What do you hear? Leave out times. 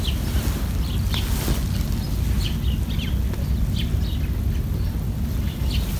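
Ginger cat purring close up, a steady low rumble that runs without a break. Short, faint bird chirps are scattered over it.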